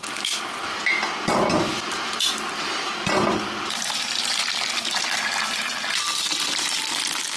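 Corn cobs knocking against a stainless steel pot as they are put in. Then water is poured over them from another vessel, a steady splashing pour of about four seconds. A sharp knock comes near the end.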